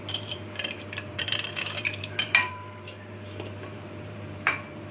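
Metal spoon scraping and clinking against a plate as cut beetroot pieces are pushed off into a glass blender jar. There is a quick run of clinks and scrapes, a sharper clink with a brief ring about two and a half seconds in, and one more clink near the end.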